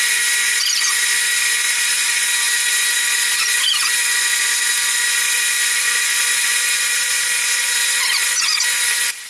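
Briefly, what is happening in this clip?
Metal lathe running with a steady high whine while a threading insert cuts threads on a half-inch steel rod.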